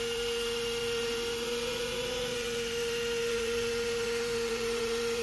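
Small die grinder fitted with an abrasive disc, running in a steady high whine as it is held against the engine block, cleaning up the metal face where the new water pump will seat.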